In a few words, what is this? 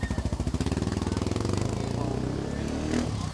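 motorcycle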